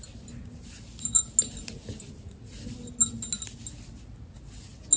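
Knitting needles clicking together as stitches are knitted: faint light clinks in small clusters, about a second in, a little past three seconds, and again near the end.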